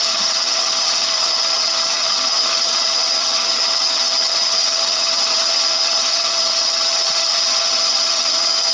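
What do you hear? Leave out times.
Steady whirring drone with a high whine and a fixed mid-pitched hum, the background noise of a 1970 home audio recording.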